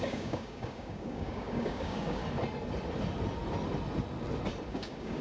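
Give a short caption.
Rhythmic clickety-clack of LHB passenger-coach wheels running over rail joints, with a steady rumble and hiss of the moving train, heard loud from aboard.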